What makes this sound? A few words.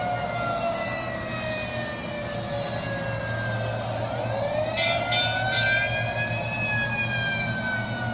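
siren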